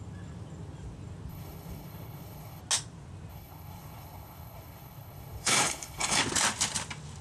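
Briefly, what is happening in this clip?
Air rifle shot into a row of plastic water bottles.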